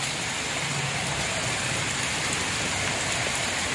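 A steady, even outdoor hiss with a few faint scattered ticks, like light rain.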